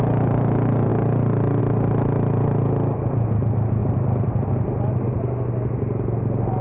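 Motorcycle engine running loud and steady while riding. About two and a half seconds in, the even engine tone gives way to a rougher, pulsing note.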